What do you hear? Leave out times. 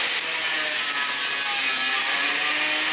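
Angle grinder with a cutting disc cutting through 10 mm stainless steel plate: a loud, continuous grinding screech, the motor's pitch wavering up and down as the disc bites under load.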